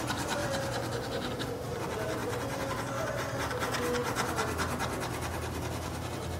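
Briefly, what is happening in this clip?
Ink pen nib scratching across the drawing surface in rapid, continuous small hatching strokes, building up the dark shadow areas of the drawing.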